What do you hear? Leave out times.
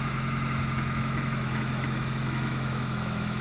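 A Suzuki four-wheel drive's engine revving up and down again and again as it crawls over rocks and roots off-road, steady for stretches between the revs.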